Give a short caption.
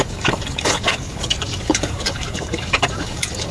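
Wet hand-eating sounds: fingers squishing and mixing rice with fish curry on a steel plate, giving an irregular string of sharp clicks and smacks.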